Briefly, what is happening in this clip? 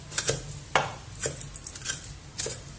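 Steel cleaver chopping on a round wooden chopping board.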